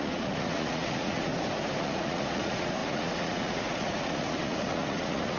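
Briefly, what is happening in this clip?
SRN4 hovercraft under way on its air cushion: its four Rolls-Royce Marine Proteus gas turbines running and its pylon-mounted propellers and lift fans blowing, a loud, steady rush of propeller and turbine noise.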